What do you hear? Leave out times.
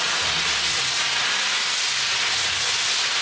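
Castillo-style fireworks frame burning, its spark fountains and spinning pinwheels giving a steady, loud hiss.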